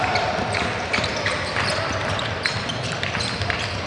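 Basketballs bouncing on a gym floor: irregular thuds and squeaky strikes in a large hall.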